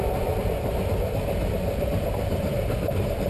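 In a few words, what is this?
steam locomotive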